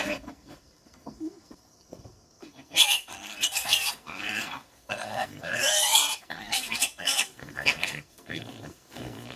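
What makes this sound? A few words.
pig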